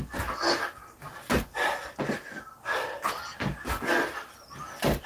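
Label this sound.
workout impacts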